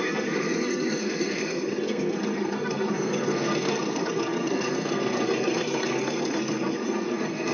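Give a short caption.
Steady mechanical running with a rattle, like an engine at idle, holding an even level throughout.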